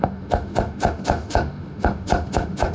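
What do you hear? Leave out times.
Chinese cleaver slicing a red onion on a thick wooden chopping block.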